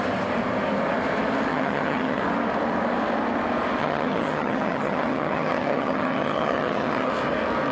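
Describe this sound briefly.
A pack of dirt-track street stock race cars' V8 engines running together in a loud, steady drone.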